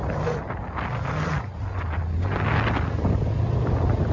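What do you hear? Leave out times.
Rally-raid pickup's race engine revving as it drives over sand dunes, its pitch rising and falling repeatedly, with wind buffeting the microphone.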